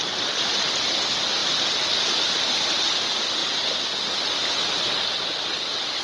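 Fast, turbulent river water rushing steadily, an even, unbroken hiss of flowing current.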